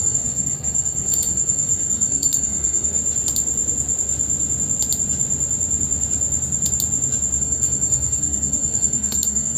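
Computer mouse clicking now and then, about eight clicks spread over ten seconds, over a steady high-pitched electrical whine and low background hum.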